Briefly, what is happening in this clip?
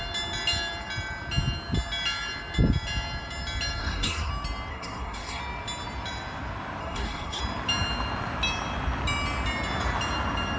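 Carillon bells in a town-hall roof turret playing a tune, many overlapping bell strikes ringing on into each other. A low rumble runs underneath.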